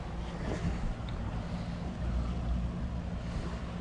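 Steady low rumble of wind and water as a rigid inflatable boat, its engine dead, is towed across open water, with wind buffeting the microphone.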